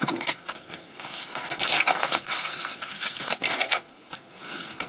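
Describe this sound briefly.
Pink cardstock being folded along its score lines and burnished flat: irregular papery scrapes and crackles of card creasing and being rubbed down, with a few sharper strokes.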